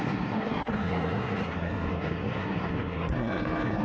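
Steady rushing road and wind noise of a moving car, heard from inside the cabin with a window open. The low rumble changes about three seconds in.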